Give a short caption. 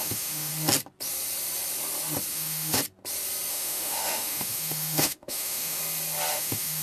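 Power drill with a 12 mm bit boring through the skins of a window frame profile.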